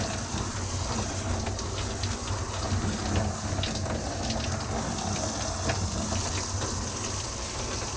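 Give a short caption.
Water spraying from a handheld shower head onto a soaked fur jacket and the shower stall.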